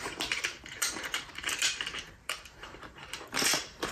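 Irregular clicks and crinkling of a diamond-painting tool-kit pouch being handled, with a louder cluster near the end.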